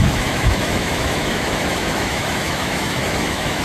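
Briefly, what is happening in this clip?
Mountain stream rushing over granite rocks in small whitewater cascades: a loud, steady water roar.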